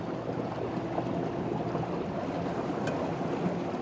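Steady rush of water along a small boat's hull under way, with a faint low hum from the ePropulsion Navy 6.0 electric outboard running.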